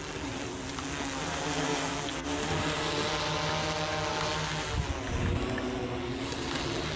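Octocopter drone hovering overhead: the steady buzzing hum of its motors and propellers, its pitch drifting slightly as it holds position, with a brief low rumble about four and a half seconds in.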